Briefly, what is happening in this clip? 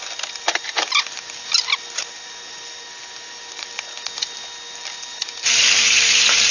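Flour-dusted veal sweetbreads shallow-frying in oil in a skillet.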